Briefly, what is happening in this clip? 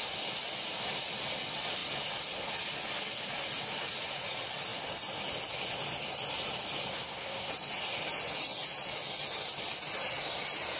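Gas torch flame hissing steadily while it heats the clamped cast-iron body of a bent Record 010 rebate plane so the bend can be taken out.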